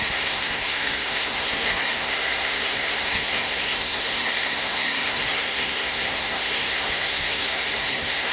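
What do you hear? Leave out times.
Band sawmill running steadily, its blade sawing through trembesi (rain tree) wood.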